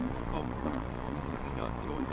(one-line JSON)
{"title": "berlin: friedelstraße - the city, the country & me: sewer works", "date": "2013-12-05 13:42:00", "description": "excavator loading a truck. site engineer asked me if I performed a noise level measurement - when I said no, he began to explain the works...\nthe city, the country & me: december 5, 2013", "latitude": "52.49", "longitude": "13.43", "altitude": "46", "timezone": "Europe/Berlin"}